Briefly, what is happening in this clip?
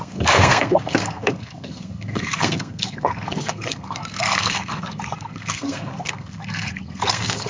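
Sea water splashing and sloshing against the side of a small wooden outrigger boat, with scattered knocks and clicks as a freshly caught fish is lifted in and handled on board.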